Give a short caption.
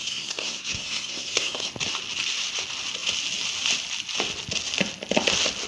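Bubble wrap and plastic wrapping crinkling as hands handle and peel it off a small package, with scattered sharp crackles throughout.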